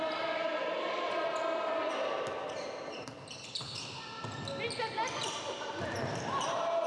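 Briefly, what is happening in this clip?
A handball bouncing on a wooden sports-hall floor during play, repeated knocks throughout, mixed with the voices of players and people on the sideline.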